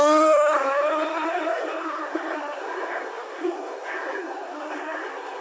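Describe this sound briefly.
Parrot Disco drone's electric motor and three-blade propeller buzzing in flight, its pitch rising and falling over and over.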